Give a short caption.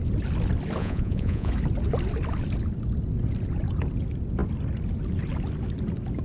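Kayak paddle blades dipping and splashing in the sea with each stroke, over a steady low rumble of wind and water.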